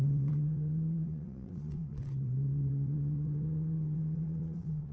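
2013 Mazdaspeed3's turbocharged 2.3-litre four-cylinder engine and Cork Sport exhaust pulling hard under acceleration, heard inside the cabin. The engine note rises, drops sharply about two seconds in as the manual gearbox is upshifted, then climbs again.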